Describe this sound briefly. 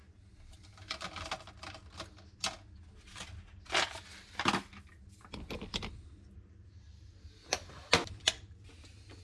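Drip filter coffee machine being set up by hand: a run of clicks, knocks and clatter from its lid, water tank and glass carafe.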